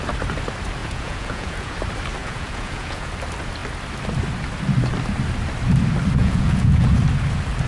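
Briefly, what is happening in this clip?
Heavy rain falling steadily on a canvas tent. Low rumbles of thunder roll underneath.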